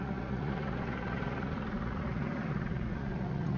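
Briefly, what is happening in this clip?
Police helicopter hovering overhead: a steady, low rotor drone that does not change.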